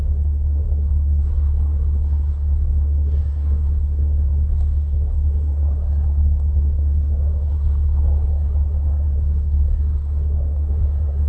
Brussels, Bozar, Air Conditionning
Air conditionning system in a museum room, drone in art..!
City of Brussels, Belgium, November 2011